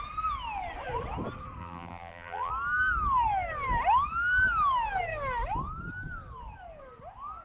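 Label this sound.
siren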